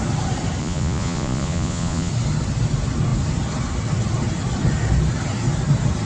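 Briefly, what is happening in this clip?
Steady road noise inside a moving car on a wet road: a low rumble of engine and tyres with an even hiss of tyres on the wet surface.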